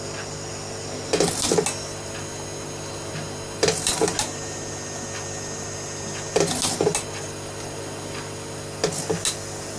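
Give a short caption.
Servo drives of a Märklin C-track symmetrical three-way turnout throwing the points.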